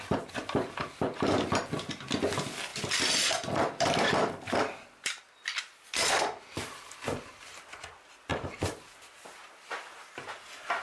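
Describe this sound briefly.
Hand work on a workbench: irregular metallic clinks, clicks and scrapes as screws are driven by hand screwdriver into a clamped timber block and the bar clamps are handled.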